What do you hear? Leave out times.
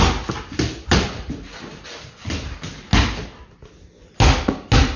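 Rapid, irregular thumps and knocks of varied loudness.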